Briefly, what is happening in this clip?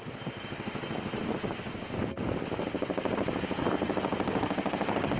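Tandem-rotor Boeing Vertol heavy-lift helicopter lifting a log on a long line.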